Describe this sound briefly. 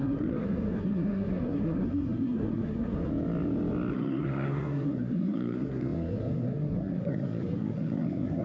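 Motorcycle engine running continuously while being ridden, its pitch rising and falling as the throttle opens and closes.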